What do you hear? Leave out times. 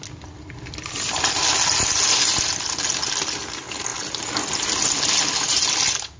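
Water at a rolling boil in a stainless steel pot, a steady bubbling hiss.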